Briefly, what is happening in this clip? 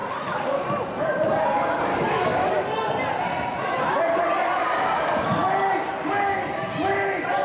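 Live basketball game in a large gym: a basketball being dribbled and bouncing on the court, mixed with continuous overlapping shouts and chatter from players and spectators, all echoing in the hall.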